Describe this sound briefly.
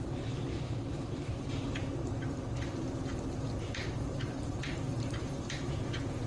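Thick egg curry masala gravy simmering on a low flame in a kadai, sizzling and spitting with irregular sharp pops, over a steady low hum.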